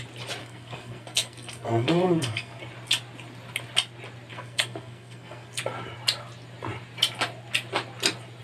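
Close-up eating sounds from a person eating rice, noodles and grilled chicken by hand: irregular wet clicks and smacks of chewing and fingers working the food, over a steady low hum. About two seconds in, a short pitched call rises and falls.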